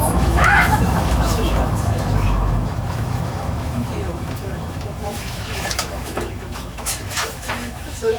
Loschwitz, Dresden, Deutschland - ropeway, Standseilbahn
ropeway ride from Dresden Loschwitz to Weisser Hirsch
(Sony PCM D50)